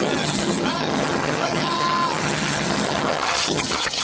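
A steady rushing of water, like spray or surf, with a faint voice rising and falling a few times over it.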